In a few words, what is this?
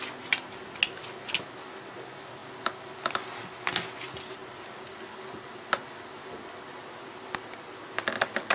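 cat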